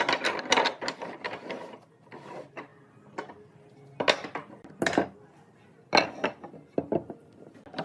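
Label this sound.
woodworking tool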